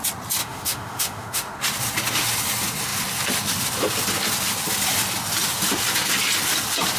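Work sounds from gluing minicell foam strips to a van's metal floor. For about two seconds there is a run of even clicks, about three a second, then a steady hiss with scattered rustles and taps as gloved hands press the foam down.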